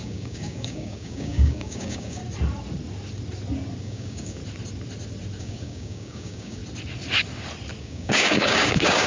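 Pencil writing on notebook paper: a faint, soft scratching for most of the time. About eight seconds in, it gives way to a loud rustling and rubbing as the camera is moved and handled.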